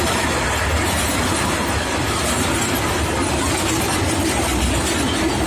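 Container freight train's flat wagons rolling past at close range: a steady, even noise of wheels running on the rails, with faint clicks mixed in.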